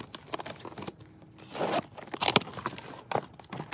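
Packing tape on a cardboard shipping box being slit and torn, and the cardboard flaps pulled open: a run of irregular rips and crinkles, loudest about two and a half seconds in.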